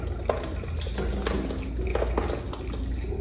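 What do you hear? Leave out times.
Pigeons pecking seed from bowls, heard through window glass: scattered faint taps and clicks of beaks on the seed and bowls.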